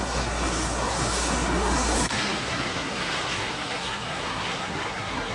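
Steady outdoor street noise from road traffic, a loud, even rush. A low rumble under it cuts off abruptly about two seconds in.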